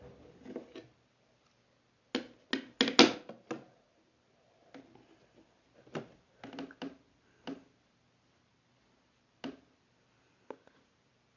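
Scattered sharp clicks and knocks of small makeup items being handled: palette, cases and applicator picked up and set down, with faint scuffing between. The loudest knocks come in a quick cluster about two and a half seconds in, then single clicks every second or two.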